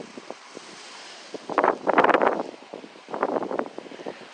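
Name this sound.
wind noise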